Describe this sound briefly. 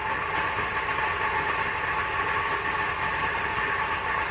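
Mining haul truck's engine running steadily, a constant high whine over a low rumble.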